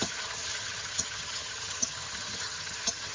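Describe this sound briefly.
Whole spices in hot oil in an aluminium kadai crackling with scattered sharp pops.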